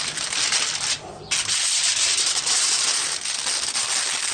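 Heavy-duty aluminium foil crinkling and rustling as it is folded and pressed around a brisket, with a short break about a second in.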